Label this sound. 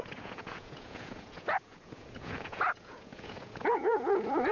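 dog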